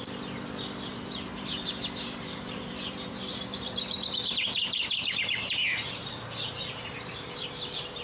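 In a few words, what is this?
songbird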